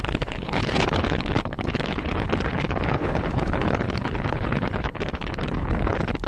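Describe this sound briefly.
Seven Dwarfs Mine Train roller coaster cars running fast through curves: a steady rumble and rattle on the track, with wind rushing over the microphone.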